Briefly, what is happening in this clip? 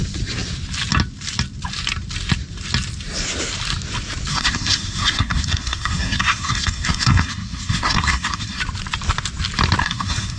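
Hands kneading and slapping seasoned minced meat in a metal tray: wet squishes with irregular sharp taps and knocks against the tray, over a steady low rumble.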